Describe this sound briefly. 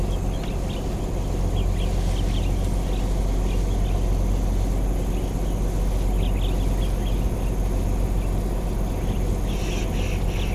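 Birds calling in short, repeated chirps over a steady low hum of an idling vehicle engine.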